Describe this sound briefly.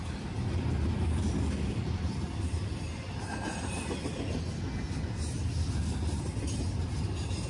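Freight train rolling past on the track: a steady, loud low rumble of the cars.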